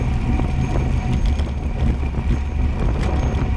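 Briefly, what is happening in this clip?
Steady rumble of wheels rolling fast down an asphalt road, with a few short sharp clicks along the way.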